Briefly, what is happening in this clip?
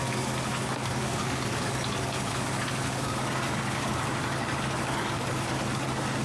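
Wirtgen W120F cold planer running steadily while milling off old asphalt: a constant deep engine hum under a broad noise.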